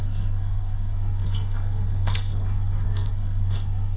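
Wet fingers squeezing crystallized Ariel laundry-detergent paste over a tub of soapy water: soft squishing with a few sharp crackles and drips back into the water. A steady low hum runs underneath.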